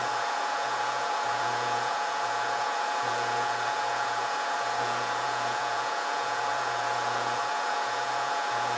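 Scotle IR360 rework station's lower hot-air heater blowing steadily during the reflow stage, a constant rush of air with a couple of steady tones in it. Under it, a low hum cuts in and out every second or so.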